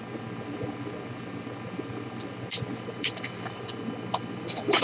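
A few faint, scattered clicks and taps of light handling. One sharper click comes about halfway through, and a quick run of small clicks comes near the end.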